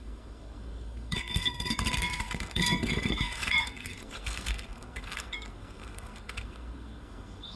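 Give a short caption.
Starch-battered pork pieces deep-frying in oil.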